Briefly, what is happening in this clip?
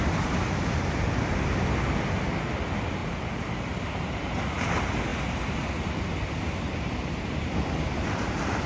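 Ocean surf breaking and washing ashore as a steady rush of noise, with wind buffeting the microphone.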